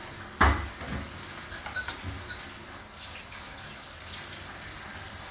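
One sharp thump about half a second in, followed by a few lighter knocks and taps over the next second or two, over a steady hiss.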